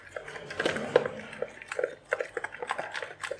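Metal spoon stirring a thin, oily spice marinade in a plastic mixing bowl, with quick, irregular scrapes and clicks against the bowl and wet squishing.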